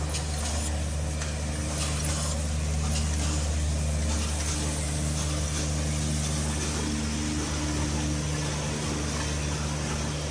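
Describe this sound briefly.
Steam tank locomotive starting a train.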